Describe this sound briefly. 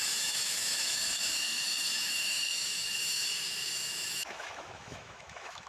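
A fighter jet's engine runs with a steady high whine over a rush of noise.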